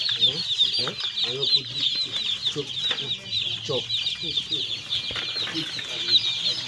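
Dozens of day-old chicks peeping together in their cardboard shipping box: a dense, continuous chorus of short, high chirps overlapping without a break.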